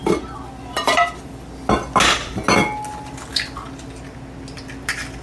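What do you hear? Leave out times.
A run of sharp clinks and knocks from stainless steel bowls being handled, including an egg tapped against the rim of a small steel bowl to crack it, with brief metallic ringing after some knocks.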